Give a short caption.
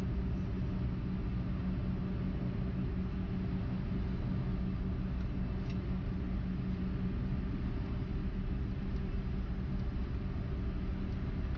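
Cabin noise of a Bombardier CRJ-200 regional jet taxiing: a steady low rumble and hum from its rear-mounted GE CF34 turbofans at taxi power.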